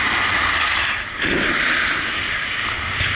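Edges sliding and carving over groomed corduroy snow at speed, with wind rushing over the camera microphone; the rush dips briefly about a second in.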